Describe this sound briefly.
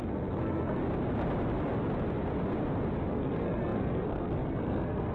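RC model airplane's motor and propeller running steadily, heard from a camera on board, with loud wind rush over the microphone. A faint motor tone drifts slightly in pitch under the noise.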